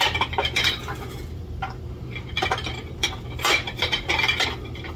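Hard plastic toy parts clicking and clacking as carbonite-block bounty figures are clipped onto the hangers of a Hasbro Razor Crest playset. An uneven scatter of light clicks, the sharpest a little past halfway, with a quick run of small clicks just after it.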